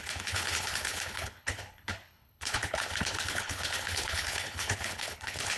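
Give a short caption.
1936 Dankers typewriter typed at full speed: a rapid, dense clatter of keystrokes and type bars striking the platen. The clatter breaks off in a few short pauses.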